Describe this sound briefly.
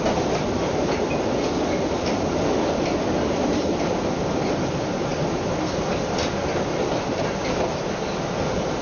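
MBTA Red Line subway car running at speed, heard from inside the car: a steady rumble with scattered clicks of the wheels over the rails.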